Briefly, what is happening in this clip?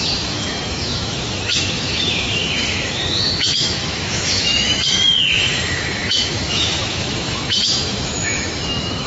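Birds chirping and calling.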